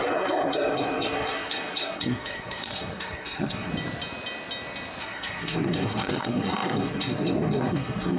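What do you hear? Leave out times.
CN freight locomotive's air horn.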